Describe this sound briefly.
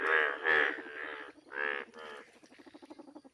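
A breeding chorus of male Indian bullfrogs calling together, loud overlapping pulsing croaks.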